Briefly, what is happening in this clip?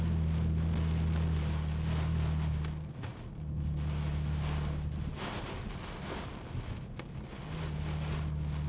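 Heavy rain and strong storm wind battering a moving car, heard from inside the cabin through the dashcam: a dense rush of rain hitting the car, with a deep low rumble that swells and fades several times.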